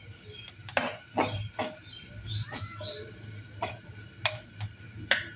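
Wooden spatula stirring onions, garlic and green chillies frying in mustard oil in a pan: faint, irregular clicks and knocks as the spatula hits the pan and moves the pieces.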